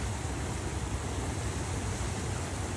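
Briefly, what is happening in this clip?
Small ferry's engine running steadily under way, a deep hum, mixed with the churn of its propeller wash and wind on the microphone.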